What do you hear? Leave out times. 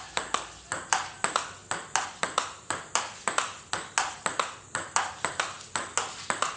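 Table tennis ball being hit in a forehand topspin drill.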